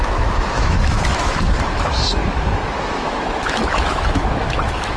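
Shallow river water rushing over a rocky riffle in a steady wash, with wind buffeting the microphone in low rumbles.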